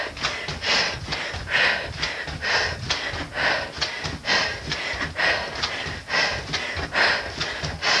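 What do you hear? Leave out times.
A woman breathing hard and fast from exertion during a set of explosive jumping lunges, short rhythmic puffs of breath following one after another.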